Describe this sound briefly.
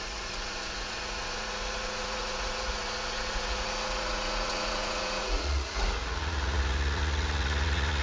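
Engine of a 1980s Toyota 4x4 pickup running at low speed as the truck climbs a snowy road, getting steadily louder as it approaches.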